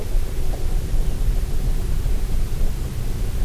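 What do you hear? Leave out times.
Wind noise on the microphone and small waves lapping against a bass boat's hull, with a few scattered clicks and knocks.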